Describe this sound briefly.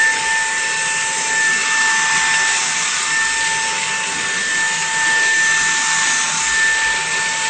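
Vax ONEPWR Blade 4 cordless stick vacuum running on normal power with its brush roller off, picking up crushed biscuit crumbs from carpet.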